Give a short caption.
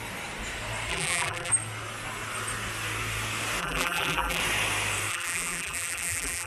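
City street traffic: vehicle engines running low and steady.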